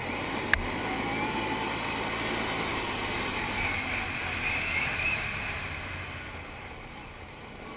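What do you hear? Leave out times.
ATV engine running under throttle, its revs rising and falling as the quad accelerates and slows on a dirt track, heard from the rider's seat.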